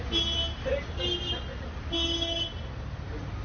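A vehicle horn honks three short times, each well under a second, about a second apart, over low street rumble.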